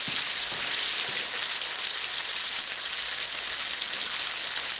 Frying potatoes in a wood burning stove in the farm. São Sebastião da Grama - SP, Brasil - Frying potatoes in a wood burning stove in the farm
Fryng potatoes in the farm. ...Maybe this sound will be usefull for some artistic purpouse, i suppose... Enjoy!
São Paulo, Região Sudeste, Brasil, 16 April 2022